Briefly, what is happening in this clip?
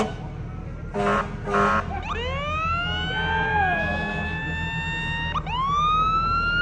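Fire engines passing with their sirens going: several quick rising siren whoops, a stretch of siren stepping back and forth between two pitches, and repeated air horn blasts.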